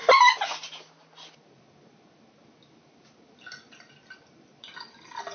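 Liquid poured from a bottle into a glass carafe packed with ice, splashing and trickling over the ice in two spells, the second from about four and a half seconds in. A short burst of voice sits at the very start.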